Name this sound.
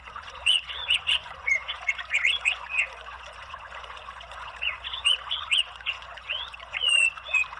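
thrush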